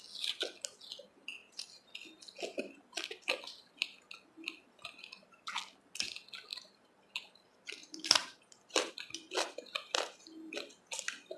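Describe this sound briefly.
Close-miked chewing and wet mouth sounds of someone eating puri dipped in chickpea curry.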